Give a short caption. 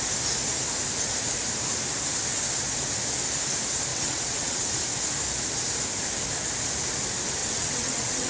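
A loud, steady hiss of even noise, strongest in the highest pitches, with no distinct calls standing out.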